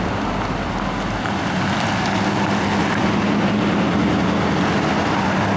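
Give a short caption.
Nissan Titan pickups' 5.6-litre V8 engines running as the trucks drive slowly past one after another, a steady low engine note over an even background hiss.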